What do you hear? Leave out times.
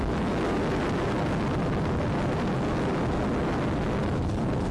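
Air blast from a Symphony air cooler's fan striking a clip-on lapel microphone held at its grille.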